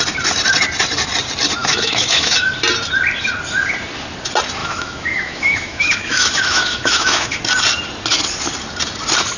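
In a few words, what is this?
birds, hoe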